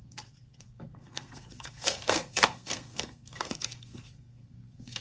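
A deck of tarot cards being shuffled and handled: a quick run of crisp card snaps and slaps, loudest in the middle and thinning out near the end.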